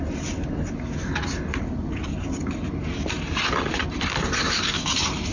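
Soft rustling and light taps of paper and card inserts being handled, faint at first and busier in the second half, with a couple of sharp little clicks.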